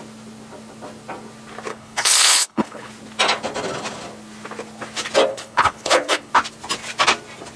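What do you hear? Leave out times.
Steel parts clinking and knocking as a steel rod and tube are handled and fitted together to make a hinge, over a faint steady hum.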